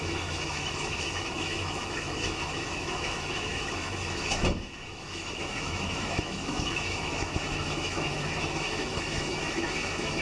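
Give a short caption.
Thin stream of water from a bathroom faucet running steadily into a ceramic vessel sink.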